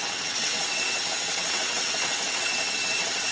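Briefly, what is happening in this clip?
Makita cordless drill running steadily with a high whine, turning a spool that reels magnet wire off a coil spinning on bearings.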